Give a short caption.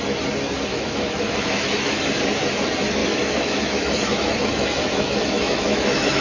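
Sawmill band saw running and cutting through a large log.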